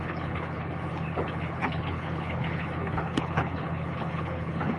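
Large old stationary diesel engine with a big flywheel running at a steady speed, a low even hum, with a few sharp knocks over it.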